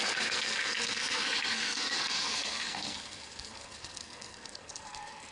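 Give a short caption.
1972 American Standard Washbrook urinal flushing through its Sloan flushometer: water rushes through the bowl.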